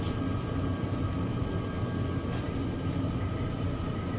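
Steady low background rumble with a faint, even hum above it.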